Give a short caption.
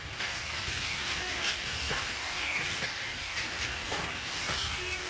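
Heavy coal train of loaded open wagons rolling slowly while being shunted by an ST43 (Electroputere 060-DA) diesel-electric locomotive. The wheels clack over rail joints and give short squeals over a steady low rumble.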